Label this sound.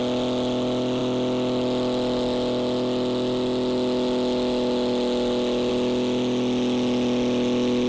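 car engine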